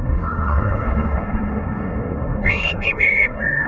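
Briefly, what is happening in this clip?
A man whistling a little tune: short notes that swoop up and longer notes that are held.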